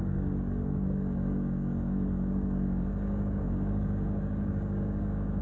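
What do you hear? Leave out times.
Kawasaki ZX-6R inline-four sport-bike engine running while ridden.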